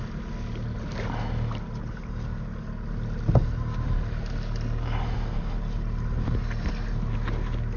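A boat's motor humming steadily at a low pitch, with a single sharp knock about three and a half seconds in.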